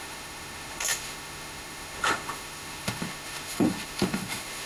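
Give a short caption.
Gunsmithing tools and rifle parts being picked up and set down on a carpeted workbench: a bench block, hammer and punch moved into place under the rifle's barrel. About six soft knocks and clicks.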